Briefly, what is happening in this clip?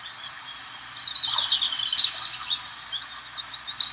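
Small songbirds singing in the surrounding forest.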